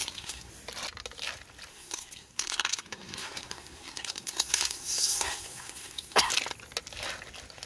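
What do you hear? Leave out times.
Cooked mussel shells clattering against a metal wok and each other as a spatula scoops them out onto a bamboo tray, in an uneven run of sharp clicks and knocks.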